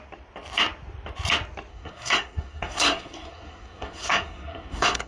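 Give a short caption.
Kitchen knife slicing carrots into rounds on a wooden cutting board: each cut ends in a sharp knock of the blade on the board.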